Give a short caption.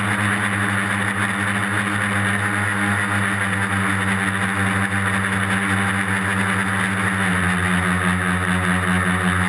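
Tricopter's brushless motors and propellers running steadily in flight.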